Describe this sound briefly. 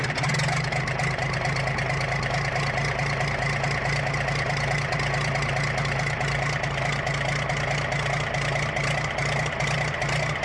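Bedford TL truck's diesel engine turning on the starter.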